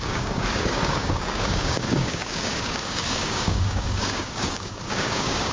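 Clear plastic rubbish bags rustling and crinkling loudly as they are grabbed and shifted about inside a wheelie bin.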